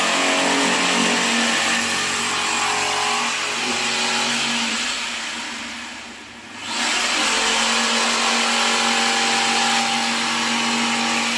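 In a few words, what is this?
jigsaw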